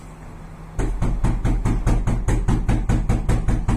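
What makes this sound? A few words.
door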